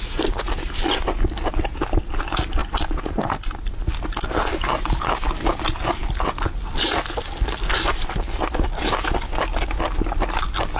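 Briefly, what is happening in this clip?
Close-miked eating of braised pork knuckle: steady wet chewing and mouth smacking, with meat pulled apart by hand. Many short, irregular clicks follow one another throughout.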